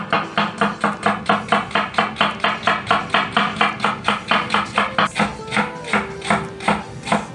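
Kitchen knife slicing white cabbage leaves into fine strips on a wooden cutting board: a steady run of quick cuts, about four a second, that grow weaker and more spaced out near the end.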